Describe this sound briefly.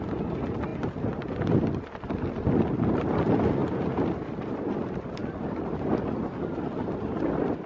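Wind buffeting the microphone.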